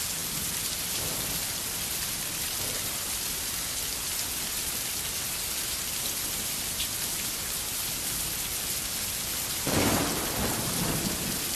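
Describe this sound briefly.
Steady rain falling, with rolls of thunder.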